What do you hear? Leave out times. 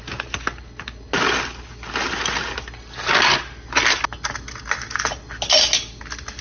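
Kitchen handling sounds.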